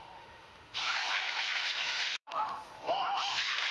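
Model rocket motors firing at lift-off: a loud rushing hiss starts about a second in and is cut off abruptly, then after a loudspeaker voice a second launch begins near the end.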